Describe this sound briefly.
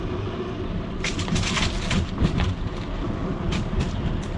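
Steady rumble of travel along a street.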